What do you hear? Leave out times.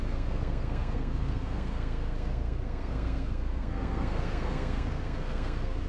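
Live-mixed experimental soundscape built from manipulated recordings of a house and its surroundings.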